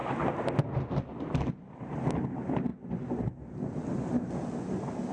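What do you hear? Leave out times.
Thunder rolling and rumbling over heavy rain.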